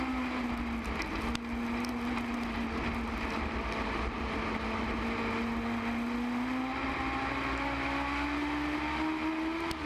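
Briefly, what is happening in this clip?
Legends race car's Yamaha 1250 cc four-cylinder motorcycle engine at racing speed, heard from on board.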